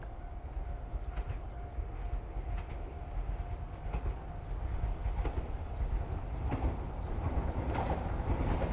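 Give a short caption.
Electric commuter train approaching, growing steadily louder over the whole stretch.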